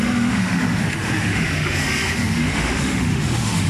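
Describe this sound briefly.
Several F1 stock car engines racing together, a loud continuous mix of engines revving up and down as the cars accelerate out of the bends and pass by.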